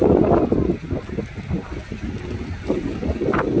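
Wind buffeting a phone microphone, an uneven low rumble that surges in gusts.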